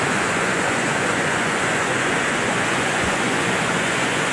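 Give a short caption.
Rain-fed waterfall spilling over a tall rock ledge: a steady, even rush of falling water splashing below.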